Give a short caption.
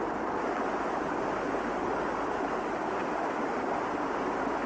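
A steady, even rushing noise, with a few faint clicks over it.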